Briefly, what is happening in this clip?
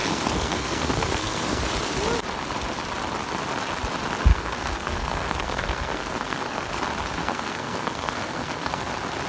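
Heavy rain falling steadily onto a paved road and garden plants: a dense, unbroken hiss of rain.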